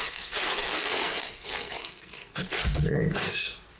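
Crinkling and rustling of wrapping as a folded tote bag is pulled out and unfolded, followed by a short low vocal sound about three seconds in.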